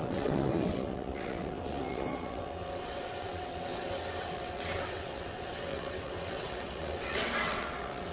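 Steady drone of heavy machinery in a sheet-metal fabrication shop, with a constant whining tone and a few short hissing noises, the loudest about seven seconds in.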